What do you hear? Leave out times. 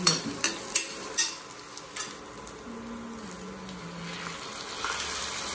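Steel ladle stirring and scraping onions frying in a metal kadhai.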